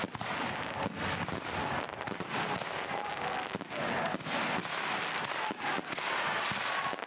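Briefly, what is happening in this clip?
Aerial fireworks display.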